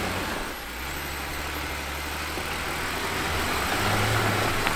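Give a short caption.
Jeep engine revving under load while crawling over an off-road obstacle, its pitch climbing and falling with the throttle.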